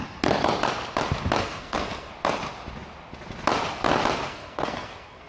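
Aerial fireworks going off: a rapid, irregular string of sharp bangs in clusters, with short lulls between them.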